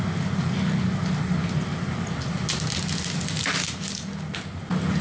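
Kitchen knife cutting into a whole onion on a cutting board: a few crisp crunches, the loudest just past the middle, over a low steady hum.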